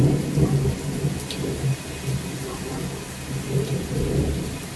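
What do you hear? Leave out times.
Thunder.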